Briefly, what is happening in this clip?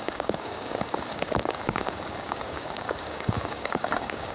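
Rain falling in a forest: a steady patter with irregular sharp drops landing on leaves.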